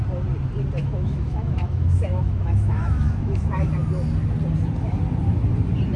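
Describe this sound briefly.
Outdoor ambience: scattered, indistinct voices of people talking nearby over a steady low rumble.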